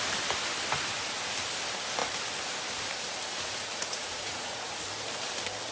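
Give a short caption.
Leaves, twigs and debris pattering and rustling down after a big tree has crashed to the ground.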